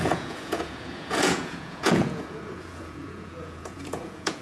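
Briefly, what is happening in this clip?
Plastic retaining clips on the screen edge of a Lenovo IdeaCentre AIO 3 all-in-one snapping loose as a plastic pry tool works along the seam.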